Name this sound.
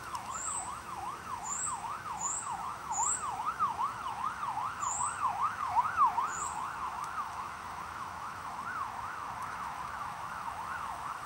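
siren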